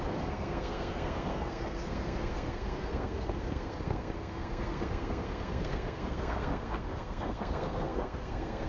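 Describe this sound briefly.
Indoor rental go-kart running flat out on a lap, heard from a camera mounted on the kart: a loud, steady drive sound over a heavy low rumble. Its pitch drifts up and down as the speed changes through the corners.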